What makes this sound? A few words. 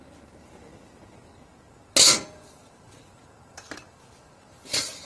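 wok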